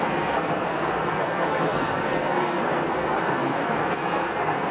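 Airplane cabin noise in flight: a loud, steady rush of engines and airflow heard from inside the cabin, even throughout.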